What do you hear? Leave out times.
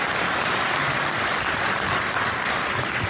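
Audience applauding, many hands clapping at once.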